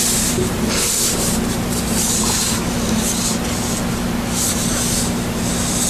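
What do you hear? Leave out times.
Paper pages rustling and rubbing as they are handled at a lectern microphone, in uneven bursts, over a steady low hum.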